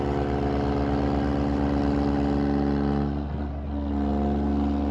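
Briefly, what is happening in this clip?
Diesel tractor engine idling.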